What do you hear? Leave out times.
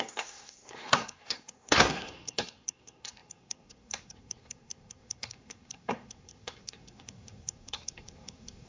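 A clock ticking with a steady, even beat.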